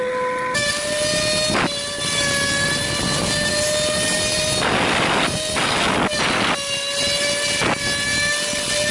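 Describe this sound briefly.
CNC router spindle running with a steady high whine while the bit routes into an MDF board, over a harsh scraping cutting noise. The whine wavers in pitch and drops out several times, giving way to longer rasping stretches of cutting. A lower steady hum comes first.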